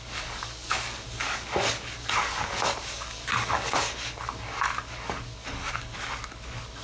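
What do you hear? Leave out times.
Wooden spoon stirring freshly scalded polvilho (tapioca starch) dough in a bowl: irregular knocks and scrapes of the spoon against the bowl, over a steady low hum.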